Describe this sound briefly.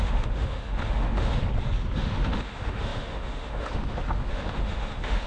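Mountain bike rolling fast over a rocky dirt trail: tyres crunching on gravel, with many small ticks and rattles from stones and the bike. Wind rumbles steadily on the action camera's microphone.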